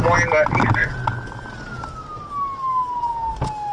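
Police siren wailing: one slow falling sweep of about three seconds, starting to rise again at the very end. Two sharp clicks come near the end.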